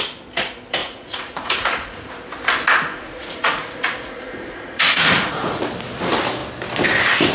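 An apartment's front door being handled: a run of sharp clicks and knocks from the lock, handle and footsteps, then a loud bang about four and a half seconds in as the door shuts, followed by a rustle of movement.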